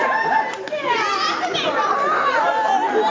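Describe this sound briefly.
Several people talking and calling out over each other, loudly, with no single voice standing clear.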